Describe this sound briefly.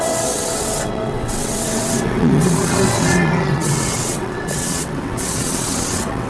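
Sata Graph3 airbrush with a 0.2 mm nozzle spraying paint in short hissing bursts.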